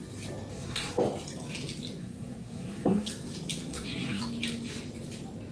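Eating by hand off a banana leaf: small wet clicks and squishes of fingers working rice and side dishes, and chewing. Two sharp knocks on the table, the first about half a second in and louder, the second near the middle.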